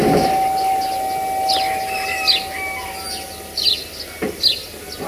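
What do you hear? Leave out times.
A train horn sounds one long steady note.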